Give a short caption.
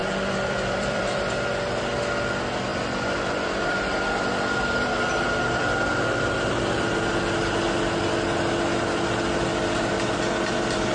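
Sharp HMV CNC knee mill running, a steady machine hum with several held tones.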